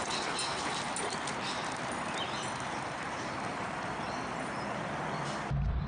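Steady outdoor background hiss with faint scattered clicks. Near the end a low rumble suddenly sets in on the microphone and the hiss drops away.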